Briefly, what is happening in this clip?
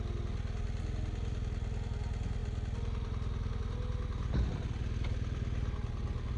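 Adventure motorcycle engine pulling hard up a steep, loose rocky climb, its note rising and falling with the throttle.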